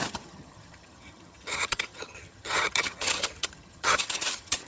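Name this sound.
ferro rod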